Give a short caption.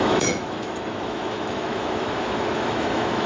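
Steel letter stamps clinking as they are picked out of their box on the anvil.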